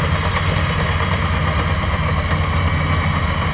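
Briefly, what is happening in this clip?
Diesel engine of a Shantui DH17C2 crawler bulldozer running steadily as the dozer pushes dirt, a constant low drone.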